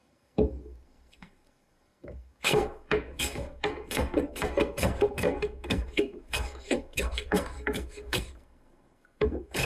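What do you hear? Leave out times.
Metal hand bench plane shaving wood in short, quick strokes across the top of a table leg and apron corner.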